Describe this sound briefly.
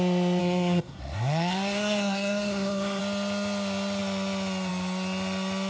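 Chainsaw in a chainsaw mill ripping a board lengthwise from a log, its engine running steadily under load.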